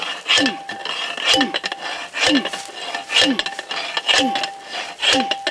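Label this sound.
post driver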